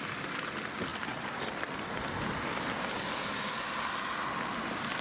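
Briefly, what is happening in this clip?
Steady rain falling, with many small drops ticking close by.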